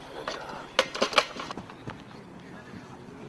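A quick cluster of sharp knocks about a second in, with a fainter click just before it, then only low outdoor background.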